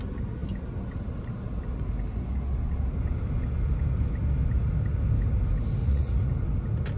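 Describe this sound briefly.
Car cabin noise while driving.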